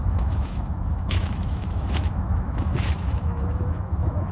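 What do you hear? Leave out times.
Domestic hens giving a few short soft calls and clucks over a steady low rumble of wind on the microphone, with a couple of sharp clicks.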